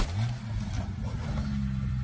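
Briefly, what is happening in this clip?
Off-road SUV engine (a Jeep Cherokee XJ) under load on a steep dirt climb: the revs rise.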